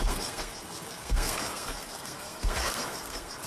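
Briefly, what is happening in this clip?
Insects chirping in a steady, fast-pulsing trill.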